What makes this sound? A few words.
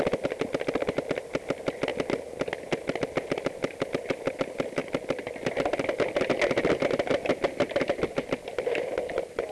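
paintball marker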